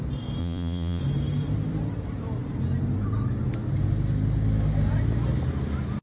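Audi R8 Spyder's engine running with a steady deep note as the car moves slowly, getting louder from about halfway through.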